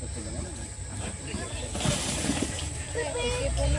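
Men's voices talking at the sideline, getting louder near the end, over a steady low rumble, with a brief hiss about two seconds in.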